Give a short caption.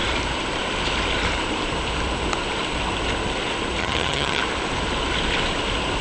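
Steady rushing of whitewater in a river rapid.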